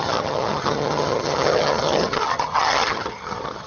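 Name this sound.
skateboard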